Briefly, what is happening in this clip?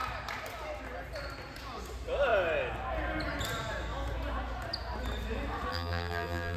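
Volleyball players calling out to each other in a large, echoing gym between rallies.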